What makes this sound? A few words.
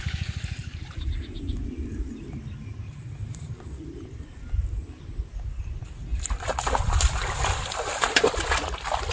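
water splashing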